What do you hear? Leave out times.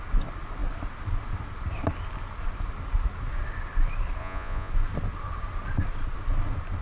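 Ski boots crunching and ski pole tips planting in packed snow during a walk along a bootpack: irregular sharp knocks and crunches, with a steady low wind rumble on the microphone.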